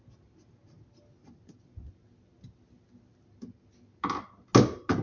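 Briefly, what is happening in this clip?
A screwdriver driving a screw through a bell mounting plate into a metal electrical box.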